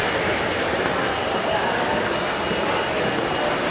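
Steady background noise of a large building lobby, with a faint high-pitched steady tone running through it.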